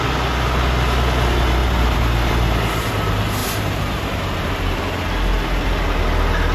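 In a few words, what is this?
log truck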